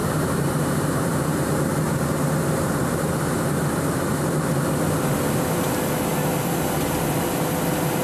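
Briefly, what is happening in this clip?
Steady cabin noise of a Boeing 737 jet airliner in cruise: engine drone and airflow hiss with a faint steady tone.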